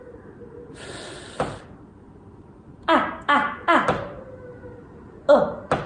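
A woman voicing isolated phonics letter sounds: a drawn-out 'fff' hiss about a second in, then a short sound, then three quick repeated short syllables falling in pitch midway, and one more near the end.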